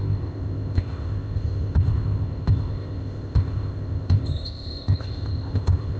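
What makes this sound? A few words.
basketball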